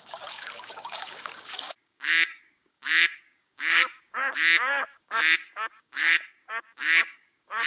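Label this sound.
animals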